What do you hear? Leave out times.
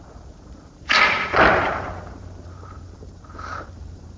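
A recurve bow is shot.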